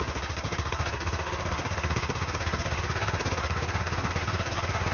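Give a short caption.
John Deere LA110 riding mower's small gas engine running steadily at a fast idle while its carburetor idle screw is adjusted with a screwdriver.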